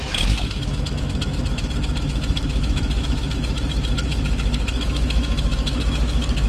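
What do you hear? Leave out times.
1957 Cadillac Series 62's 365 cu in overhead-valve V8 running through its exhaust, heard from behind the car.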